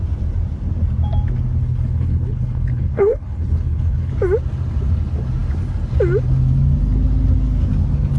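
Car driving on a wet road, heard from inside the cabin: a steady low rumble of engine and tyres. Three short squeaks, about a second and a half apart, dip and rise in pitch as the windshield wipers sweep the glass.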